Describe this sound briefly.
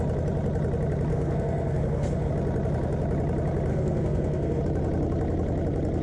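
Old stationary engine with a large belt pulley, running steadily at an even speed.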